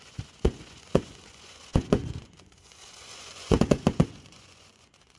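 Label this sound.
pops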